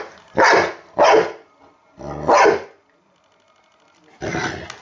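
Cane Corso barking in play, four short loud barks in quick succession, then a noisier fifth bark near the end after a brief pause.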